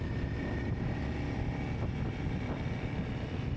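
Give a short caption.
Motor vehicle engine running steadily under load, its pitch rising and falling with the throttle.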